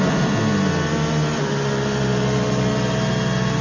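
Simulated engine sound of a remote-control toy sports car, running as a steady hum with a few small pitch slides near the start.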